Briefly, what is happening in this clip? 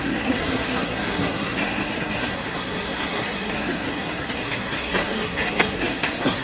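A long freight train's cars rolling past at steady speed, steel wheels clacking over the rail joints under a continuous rumble.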